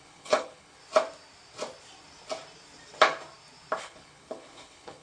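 Chef's knife chopping garlic and red onion on a plastic cutting board: about nine separate, sharp knocks of the blade on the board, roughly one every two-thirds of a second, the loudest a little after three seconds in.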